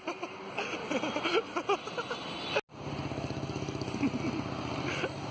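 Roadside traffic with a motor vehicle's engine running steadily in the second half, and voices of passers-by in the first couple of seconds and again near the end.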